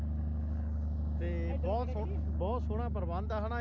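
A steady low engine drone, as heard from inside a moving vehicle, with people's voices talking over it from about one and a half seconds in.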